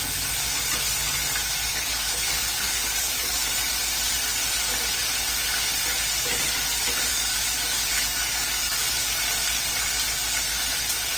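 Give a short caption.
Chicken pieces frying in hot cooking oil: a steady sizzle with an occasional sharper pop.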